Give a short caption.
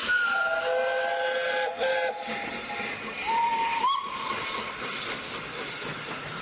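Steam locomotive 60163 Tornado, an A1 Peppercorn Pacific, running with a loud, steady hiss of steam.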